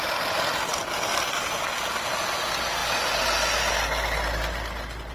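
Toy remote-control monster truck driving over asphalt: a steady whirr of its electric motor, gears and plastic tyres, fading near the end as it slows. A low rumble joins in from about halfway.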